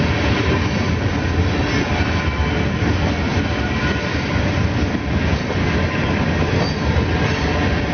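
Freight train tank cars rolling steadily past, with the continuous loud noise of steel wheels running over the rails.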